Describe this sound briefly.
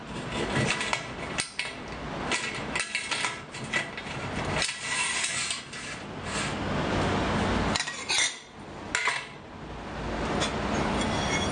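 Metal tools and aluminium fence rails being handled and set down on a table saw, clanking and clinking with many sharp knocks.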